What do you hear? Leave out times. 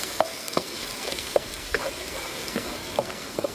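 Chopped garlic frying in oil in a wok.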